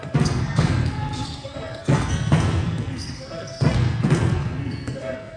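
A basketball bouncing on a sports-hall floor, four heavy thuds that ring on in the large hall, with short sneaker squeaks from players moving on the court.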